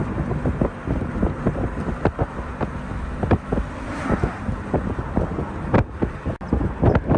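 Low rumble of a vehicle driving on a rough road, with wind buffeting the microphone in many irregular thumps.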